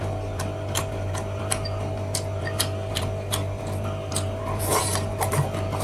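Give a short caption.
Close-miked mouth sounds of eating seafood.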